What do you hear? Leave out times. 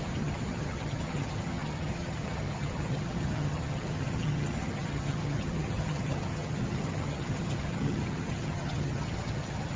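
Steady rain falling.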